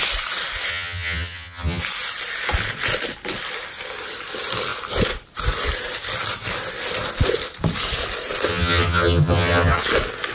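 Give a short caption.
Hands kneading and squeezing pink slime packed with foam beads (floam) and shredded strands, making a dense crackling and crinkling with sticky squishes and many small pops.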